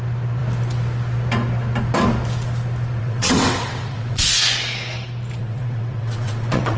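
Riveting tool setting rivets: three sharp metallic snaps about a second apart, the last trailing off in a brief hiss, with a few lighter clicks, over a steady low hum.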